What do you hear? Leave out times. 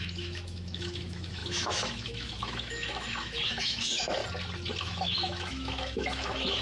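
Egg-and-flour battered chicken pieces deep-frying in oil, a steady sizzle with sharp pops and crackles now and then.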